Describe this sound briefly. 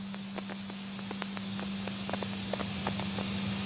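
A steady low hum with faint scattered clicks and a hiss that slowly grows louder.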